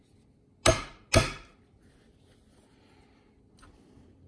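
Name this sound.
punch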